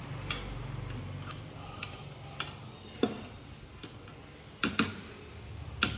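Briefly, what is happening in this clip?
A metal spoon clicking and scraping against a small metal cooking pot as food is stirred: scattered light clinks.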